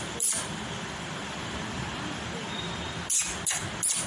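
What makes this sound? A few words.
dog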